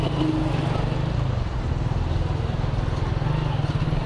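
Honda CG125 motorcycle's single-cylinder four-stroke engine running steadily at riding speed, mixed with the noise of surrounding traffic.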